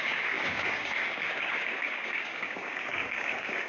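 Audience applauding: many hands clapping together. It starts abruptly and eases off slightly near the end.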